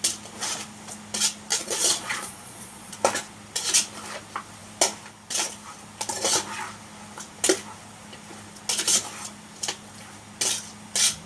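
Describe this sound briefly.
A metal spatula scraping and knocking against an aluminium pot as chicken pieces are stirred and sautéed, with a light sizzle underneath.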